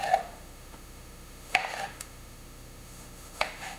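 Chef's knife halving cherry tomatoes on a plastic cutting board: a few sharp knocks of the blade on the board, spaced a second or two apart.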